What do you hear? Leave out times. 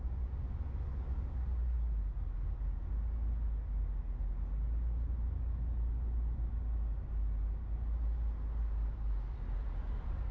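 Car driving on a city avenue: steady low rumble of engine and tyres on the road.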